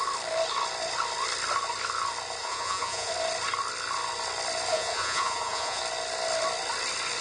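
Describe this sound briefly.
High-voltage discharge rig running a glow discharge in an evacuated glass tube: a steady high buzz and whine.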